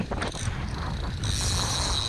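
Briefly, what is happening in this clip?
Wind buffeting the microphone, with a spinning reel being cranked to bring in a hooked fish on a bent rod.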